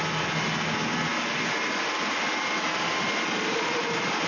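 Steady hiss and hum of machinery in a car repair workshop, with a low hum that cuts off about a second in.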